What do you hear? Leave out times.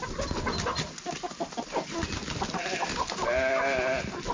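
Flock of chickens clucking and scuffling as they hurry out over straw.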